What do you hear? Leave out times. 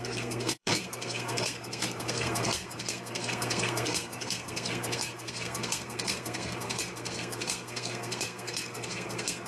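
Homemade propane-fuelled slide-valve flywheel engine being spun by an electric motor through a rope belt, clattering steadily over a constant hum.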